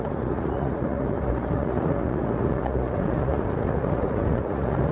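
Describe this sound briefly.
Steady rushing wind noise on a handlebar-mounted action camera's microphone as a bicycle rolls along an asphalt path, with a faint steady hum underneath.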